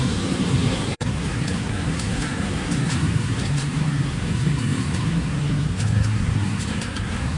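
Steady low hum of motor vehicle engines running, with scattered light metallic clicks and taps of tool work. The sound drops out for an instant about a second in.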